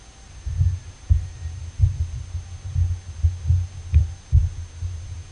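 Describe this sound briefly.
Irregular dull, low thumps and a few sharper knocks from hands working at a tabletop, handling a cloth tote bag and a small round dyeing stamp.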